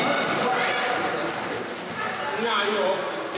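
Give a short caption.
Indoor football match in an echoing sports hall: players and spectators shouting and calling, with the ball's kicks and bounces thudding on the hall floor and boards.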